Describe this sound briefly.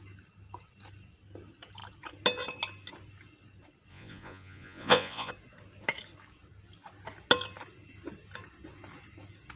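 Metal spoon clinking and scraping against a glass bowl while eating: about a dozen sharp, ringing clinks spaced irregularly, with quieter chewing and small mouth sounds in between.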